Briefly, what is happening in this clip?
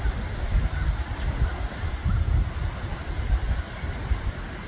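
Wind buffeting the microphone.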